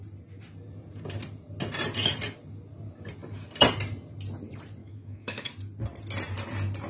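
Kitchenware clinking, knocking and scraping against a saucepan, with one sharp clank about three and a half seconds in, over a faint steady hum.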